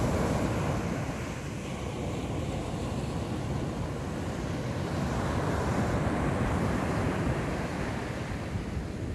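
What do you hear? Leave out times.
Surf breaking on a sandy beach in a rough post-typhoon sea.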